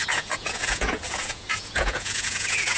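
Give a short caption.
Stove parts being handled and scrubbed by hand in a sink of soapy water: scattered knocks and clicks with rubbing, and a few short high squeaks.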